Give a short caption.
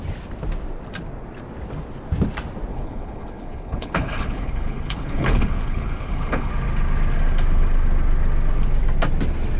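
A few sharp knocks and clicks.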